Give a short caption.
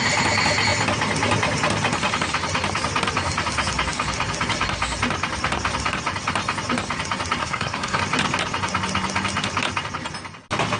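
Mechanical power hammer running with a rapid, steady train of heavy knocking blows as it forges a red-hot axe head.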